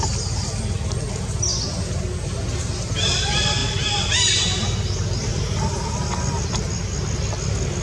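Macaque calls: two high-pitched squealing calls about three and four seconds in, the second louder, over a steady low rumble.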